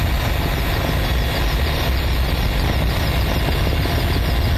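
Helicopter in flight, heard from on board: a steady low drone of engine and rotor.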